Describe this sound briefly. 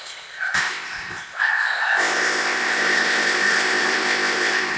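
Indoor volleyball rallies in a gym hall: the ball being struck and bouncing, players calling out, and three short referee whistle blasts.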